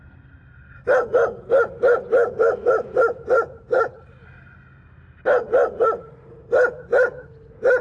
Landscheid, Tandel, Luxemburg - Landscheid. Am Klousterfeld, old yard dog
Beim Gang durch die Ortschaft an einem milden, leicht windigem Sommertag. Der Klang des Bellens eines alten Hofhundes.
Walking through the village on a mild windy summer day. The sound of an old yard dog barking.
7 August 2012, ~15:00